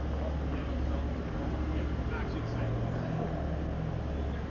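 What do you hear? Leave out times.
City street traffic with passers-by talking.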